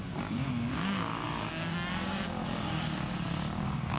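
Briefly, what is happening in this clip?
Motocross dirt bike engines running on the track, their pitch rising and falling sharply as the riders work the throttle through the turns.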